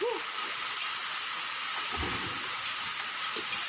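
Heavy tropical rain falling steadily, an even hiss of downpour over everything, with a single dull thump about two seconds in.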